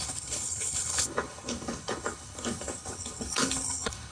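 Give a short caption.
Irregular handling noises: scattered knocks, clicks and rustling.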